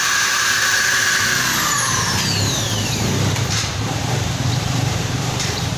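Corded electric hand drill running steadily while drilling a metal workpiece clamped in a vise, then released about one and a half seconds in, its motor whine falling in pitch as it spins down. After that a low hum remains with a few light metallic clicks as the part is handled.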